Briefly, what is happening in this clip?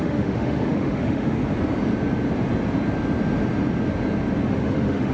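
Steady cabin noise inside an Airbus A321-200 airliner on its approach: the drone of the engines and the airflow, with a faint whine that wavers slightly in pitch.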